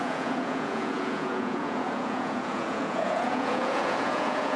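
Brick-making machine running, a steady mechanical din with a faint whine in it, getting a little louder about two and a half seconds in.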